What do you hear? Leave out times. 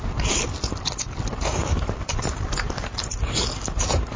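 Close-miked eating of roast chicken by hand: biting and chewing, heard as a dense, irregular run of sharp mouth clicks and smacks.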